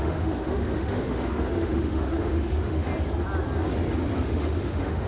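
A field of Ford Crown Victoria stock cars racing together, their V8 engines making a loud, steady drone with individual engines rising and falling in pitch.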